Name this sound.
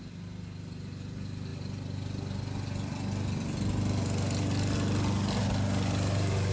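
lawn mower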